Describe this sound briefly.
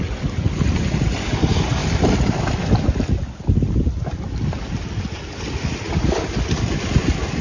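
Wind buffeting the microphone over the wash of waves on a rocky shore, in uneven gusts.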